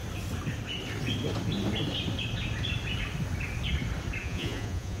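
A bird calling: a quick run of about a dozen short, high notes, each falling in pitch, about three a second, starting about a second in and stopping shortly before the end.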